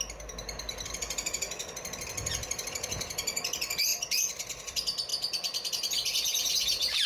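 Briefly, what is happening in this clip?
Caged small parrots (lovebirds and budgerigars) chirping and chattering, high-pitched. Long runs of rapid chatter, with fast trilled bursts, are broken by short pauses and sharp single chirps.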